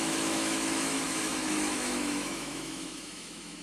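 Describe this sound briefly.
A motor or machine running steadily with a loud hum.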